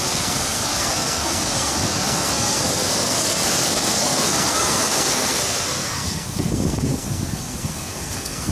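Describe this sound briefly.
Wind gusting on the microphone over a steady hiss of ocean surf.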